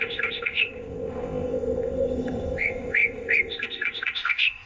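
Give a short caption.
A songbird singing two phrases of quick repeated high chirps, each speeding up, over a steady hum.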